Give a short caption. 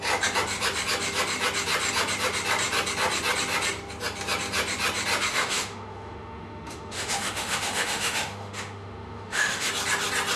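A small kitchen knife being sharpened.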